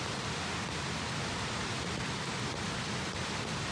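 Steady hiss of falling water, with light ticks like drops landing every second or so.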